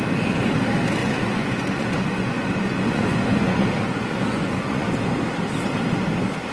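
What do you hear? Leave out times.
Steady cabin roar of a Fokker 70 airliner in flight, its rear-mounted Rolls-Royce Tay turbofans and the airflow heard from a window seat.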